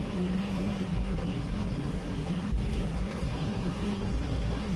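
Cabin noise of a Boeing 717 taxiing: a steady hum over a low rumble, with a few low thumps, the strongest about two and a half seconds in.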